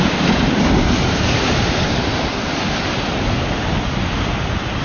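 Storm-driven sea waves breaking and washing against a rocky shore, a steady surging wash that swells about half a second in.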